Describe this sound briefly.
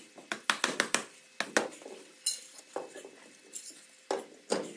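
Scattered metal clanks and knocks as a lorry's dual-tyre wheel is hung on the hub studs and its wheel nuts are fitted.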